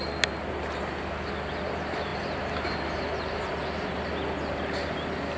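Diesel train moving at walking pace, a steady low engine hum, with one sharp click about half a second in.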